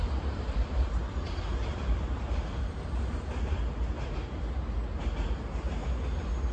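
CSX intermodal freight train rolling across a steel truss bridge: a steady rumble of the passing trailer and container cars, with a few faint, irregular clanks.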